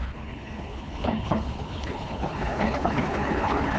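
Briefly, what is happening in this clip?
Diesel engine of a wheel loader running, its pitch wavering, with a few sharp metallic clanks. It follows a low, even rumble from wind or distant machinery.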